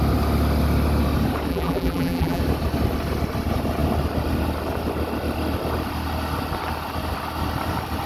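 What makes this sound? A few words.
vehicle engine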